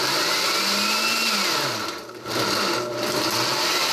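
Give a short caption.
Oster dual-action blender on its frozen-drink program, blending ice, fruit and water in the to-go cup.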